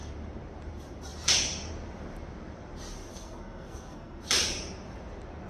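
Taekwondo uniform (dobok) snapping with fast strikes during a poomsae form: two sharp snaps about three seconds apart, with fainter swishes of cloth between, over a steady low hum.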